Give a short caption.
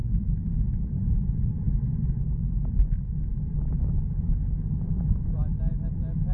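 Wind rushing over the microphone of a bicycle-mounted camera on a fast descent at about 30 km/h, a steady low rumble.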